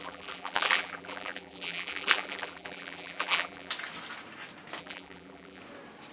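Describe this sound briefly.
Paper pages of a spiral-bound manual being turned and leafed through: repeated rustling swishes of paper with a few sharp flicks.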